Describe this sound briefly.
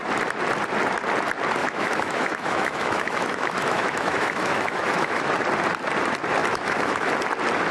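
Large audience applauding.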